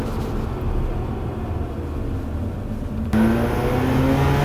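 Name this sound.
car engine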